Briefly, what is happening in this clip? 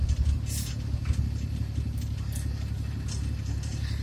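Steady low rumble of engine and road noise inside the cabin of a small vehicle being driven, with a few faint clicks.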